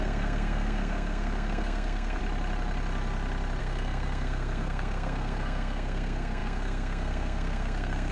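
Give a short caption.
Diesel engine of a TYM compact tractor running steadily under loader work as it carries and sets a log with its grapple.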